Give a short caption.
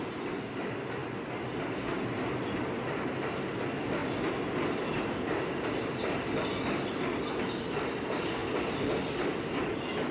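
New York City subway 4 trains of R142-family cars running through an underground station: continuous rumble and wheel noise.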